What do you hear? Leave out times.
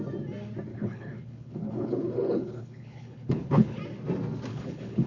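Off-road vehicle engine running low and steady while crawling over a rocky trail, with a few knocks and bumps and indistinct voices outside.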